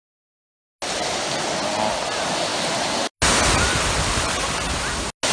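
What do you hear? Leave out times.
Steady rush of sea surf on a beach.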